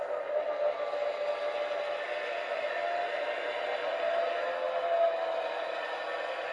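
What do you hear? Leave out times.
Sound decoder in a large-scale model GP9 locomotive playing a diesel engine sound through its speaker as the loco runs. The engine note is steady, rising and falling in pitch a few times as it changes throttle.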